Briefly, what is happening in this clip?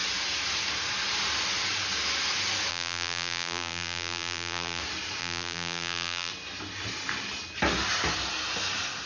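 Water hissing steadily from a handheld shower head spraying in a bathtub.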